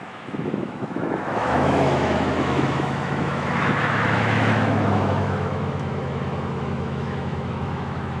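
Wind buffeting the microphone. From about one and a half seconds in, a vehicle engine idles steadily underneath it, with the wind gusting strongest about one and a half and three and a half seconds in.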